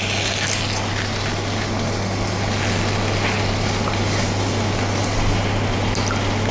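A steady low hum under an even hiss from a pan of spice paste and coconut milk cooking on the hob, with a few light clicks in the second half.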